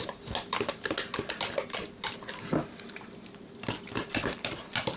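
Hands squeezing and working sticky bread dough in a stainless steel bowl: irregular wet squelches and smacks, with light taps against the bowl.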